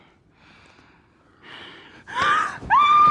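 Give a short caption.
A woman's soft breathing and sighs.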